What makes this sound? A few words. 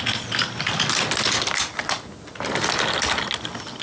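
toy train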